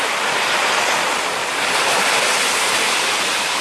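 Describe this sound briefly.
Ocean surf breaking on a rocky shore.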